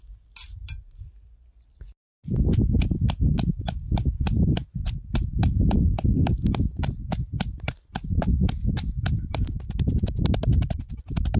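A knife chopping on a wooden cutting board in a steady run of sharp knocks, about three a second. About nine and a half seconds in it speeds up to a rapid mincing rhythm before stopping.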